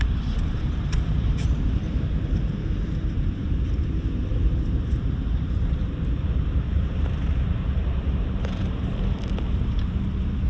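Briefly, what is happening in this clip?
Steady low outdoor rumble throughout.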